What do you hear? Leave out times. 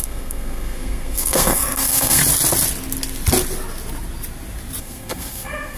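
Plastic packaging bags crinkling and rustling in irregular bursts as the wrapped accessories are lifted out of a top-loading washing machine's drum, with a few sharp knocks and clicks.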